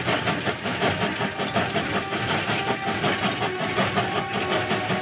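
Electric model train locomotive running on OO-gauge track: a steady motor whine under a quick, even clicking of the wheels over the rails.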